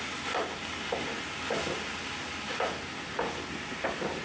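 Raw ground beef sizzling in a hot cast iron skillet as it is broken up by hand: a steady hiss with a few irregular sharp clicks.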